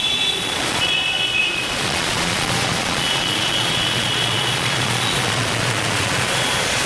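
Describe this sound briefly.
Steady rain and traffic on a wet city street, with the hiss of rain and tyres and vehicle horns honking again and again in short blasts.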